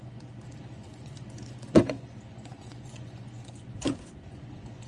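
Slime being stretched and slapped down onto a tray: two sharp slaps about two seconds apart, the first the louder, with faint sticky clicks between them.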